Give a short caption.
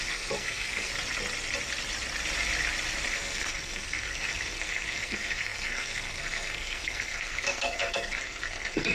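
Flour-coated chicken pieces deep-frying in hot oil in a stainless steel pan, a steady sizzle throughout.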